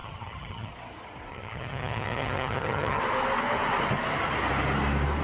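Isuzu school bus driving past close by, its diesel engine and tyres growing louder as it approaches and passes.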